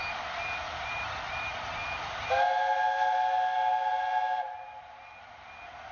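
A level-crossing warning alarm beeps steadily, about two beeps a second. About two and a half seconds in, the chime whistle of the LNER A4 steam locomotive Sir Nigel Gresley sounds one steady chord for about two seconds, the loudest sound, then cuts off.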